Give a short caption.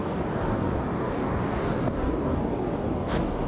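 Ocean surf breaking and washing up the beach, with wind buffeting the microphone.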